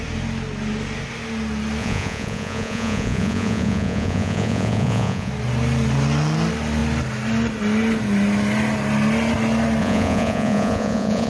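BMW M57 3.0 straight-six turbodiesel in a Nissan Patrol Y61 under hard throttle while driving through deep mud, the engine note rising and falling as it revs. The loud engine sound drops away about 11 seconds in.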